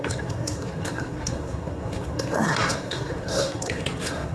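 Metal fork and spoon clicking and scraping against a ceramic dinner plate in short, scattered taps, with soft chewing. About halfway through comes one louder, longer sound that falls in pitch.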